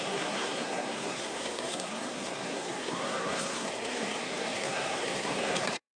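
Close handling of a thin raw beef slice as it is rolled around vegetables by hand: a soft, steady, moist crackling, with a few faint clicks, that stops abruptly about five and a half seconds in.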